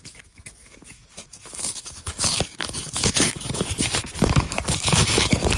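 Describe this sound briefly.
Paper envelope being torn open by hand: ripping and crinkling paper in two long stretches.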